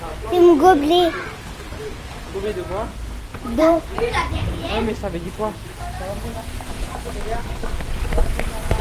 Townhall - Mairie de Schiltigheim, France - The fountain with some kids around
A fountain near by the townhall of Schiltigheim, in France.